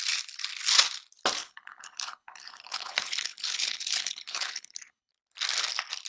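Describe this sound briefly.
Plastic bag and paper packaging crinkling and rustling in stop-start bursts as hands pull a bagged power cable out of a camera box.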